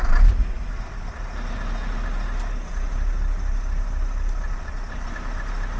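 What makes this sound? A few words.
truck engine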